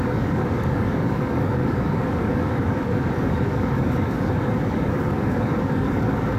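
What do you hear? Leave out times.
Jet airliner cabin noise in flight, heard at a window seat beside the wing-mounted turbofan: a constant, unchanging rush of engine and airflow, with a faint steady hum running underneath.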